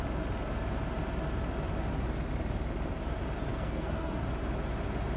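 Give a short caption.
Helicopter cabin noise in flight: the engine and rotor make a loud, steady drone, heaviest in the low end, with a faint steady tone above it.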